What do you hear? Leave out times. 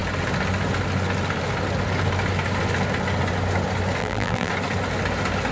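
Kubota DC70 rice combine harvester's diesel engine running steadily as the machine cuts standing rice.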